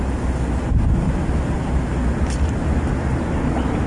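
Wind buffeting the camera's microphone: a steady low rumble with a stronger gust about a second in.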